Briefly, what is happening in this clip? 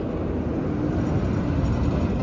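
Rear-loading garbage compactor truck driving past at close range: a steady engine note that drops in pitch as it goes by, with engine and tyre noise swelling to a peak and fading away.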